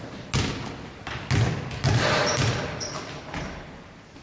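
A basketball bouncing on a wooden gym floor: a series of thuds about half a second apart that grow fainter toward the end, echoing in the large hall.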